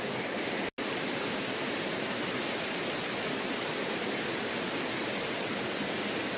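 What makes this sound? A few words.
stream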